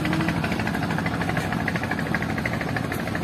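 Boat engine running steadily on the channel, with a fast, even beat.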